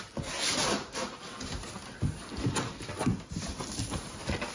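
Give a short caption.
Large cardboard shipping box being opened and handled: irregular knocks and thuds from the flaps and packing.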